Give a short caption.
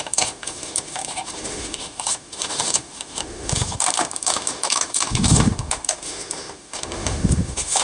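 Plastic model kit figure being posed by hand: irregular small clicks and taps of plastic joints and parts being moved, with a few soft low thumps.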